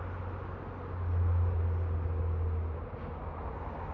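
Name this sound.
jet airliner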